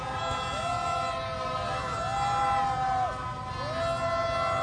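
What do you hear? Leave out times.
Many plastic fan horns blown at once in a crowd.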